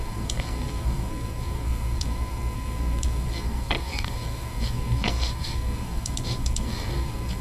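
Computer mouse clicks, scattered and a few quick ones together about six and a half seconds in, over a steady low electrical hum with a faint steady high tone.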